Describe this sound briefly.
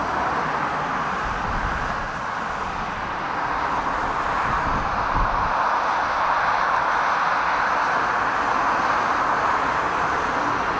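The four Rolls-Royce Trent 500 turbofans of an Airbus A340-600 running as it comes in on final approach and onto the runway, a steady jet rush.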